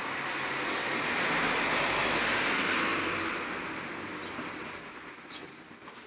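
A vehicle passing by, its noise rising to a peak about two seconds in and then fading away.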